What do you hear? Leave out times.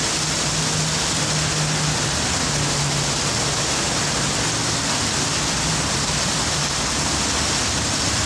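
Water running and splashing steadily down a wall of hundreds of small pivoting metal troughs, a constant rain-like hiss.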